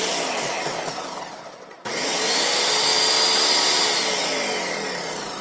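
Ninja blender motor running at high speed, puréeing a chunky onion and soy-sauce marinade. It slows and fades, starts again abruptly just after one and a half seconds in, then winds down toward the end.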